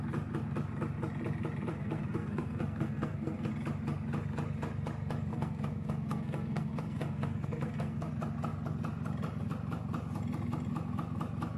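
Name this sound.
motorcycle engine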